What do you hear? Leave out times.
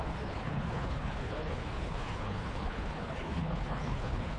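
City street traffic: a steady rumble of cars and buses running past, with indistinct voices of passersby.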